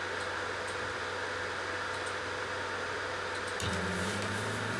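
Steady fan hiss from a 10 W blue diode laser cutter. About four seconds in there is a click, and the gantry's stepper motors start a low hum that steps in pitch as the laser head begins its cutting pass.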